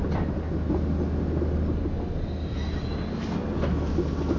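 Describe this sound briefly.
Volvo excavator's diesel engine running with a steady low drone.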